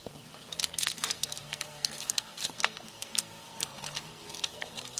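Irregular sharp crackles and scrapes as a block of pepper jack cheese is unwrapped from its plastic and rubbed on a flat metal hand grater, starting about a second in and loudest near the start.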